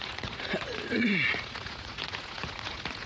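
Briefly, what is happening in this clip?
Steady rain falling, with scattered close drops ticking sharply.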